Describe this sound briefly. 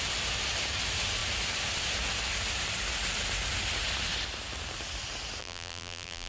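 Steady rain falling on a paved path, grass and trees.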